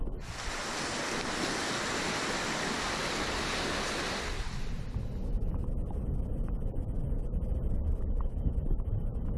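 Rushing whitewater of a river in flood, heard as a muffled low rumble and buffeting as a kayak runs big waves. From about half a second in to about four and a half seconds in, a loud, even hiss of churning water rises over the rumble, then drops back to the muffled rumble.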